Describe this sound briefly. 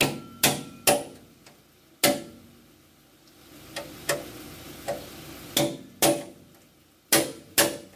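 Hammer blows on the steel header of a Kubota DC70 Plus combine harvester. They come in irregular quick groups of two to four with short pauses between, and each blow has a brief metallic ring.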